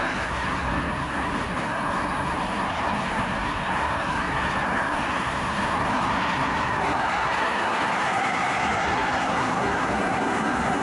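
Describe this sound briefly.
Road traffic rushing past.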